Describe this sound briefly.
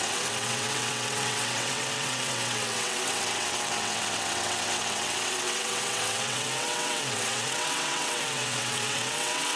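Technopower seven-cylinder model radial engine running.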